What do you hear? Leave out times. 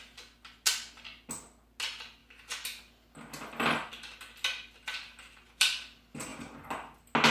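Camo Brothers magazine speed loader pushing 5.56 cartridges into a 30-round rifle magazine: an irregular run of sharp plastic and metal clicks and clacks.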